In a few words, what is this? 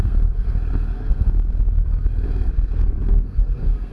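pickup truck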